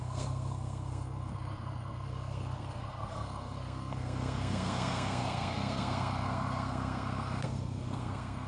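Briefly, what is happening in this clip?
Triumph Street Triple's three-cylinder engine idling steadily as the bike lies on its side.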